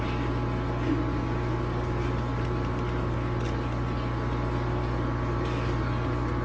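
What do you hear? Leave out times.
A steady low machine hum with several fixed tones. Over it come faint, scattered clicks and scrapes from a kitchen knife cutting along the back of a Korean rockfish, beside its dorsal fin spines.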